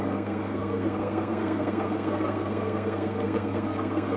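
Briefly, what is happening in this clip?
A few light handling clicks.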